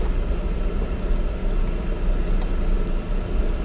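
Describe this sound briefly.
Low steady rumble of a vehicle driving slowly on a gravel road, heard from inside the vehicle.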